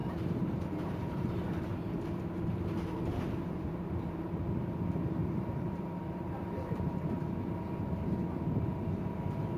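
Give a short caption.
Iveco Crealis city bus running, a steady whine over a dense road rumble.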